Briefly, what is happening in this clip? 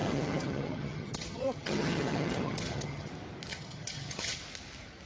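Fireworks set off on the ground.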